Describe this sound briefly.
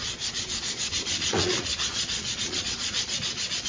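Hand-sanding a steel bar clamped in a vise, with quick, even back-and-forth scraping strokes.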